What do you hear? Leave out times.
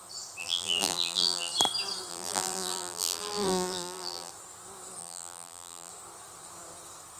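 Honey bees buzzing as they fly in and out of a log hive's entrance slit, the hum swelling and fading as single bees pass close by. A few sharp clicks are scattered through it, and birds chirp faintly behind.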